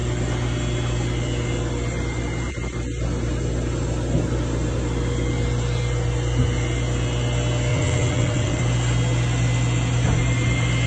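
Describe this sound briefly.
Large aquarium's equipment running.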